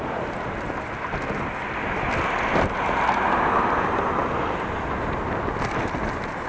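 Steady rushing noise from wind and motion on an action camera's microphone while cycling, with a few light knocks as the bike rolls along.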